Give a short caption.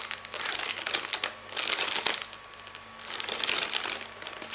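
Plastic being crinkled and crumpled by hand, dense crackling in long runs broken by short pauses.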